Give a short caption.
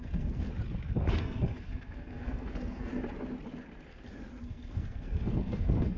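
Wind buffeting the microphone and knobby tyres rumbling over a dirt singletrack on a Specialized Stumpjumper mountain bike, swelling and easing several times.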